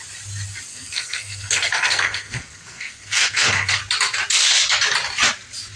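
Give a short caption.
Aerosol spray can of primer hissing in short bursts, several times, with clicks and knocks between bursts.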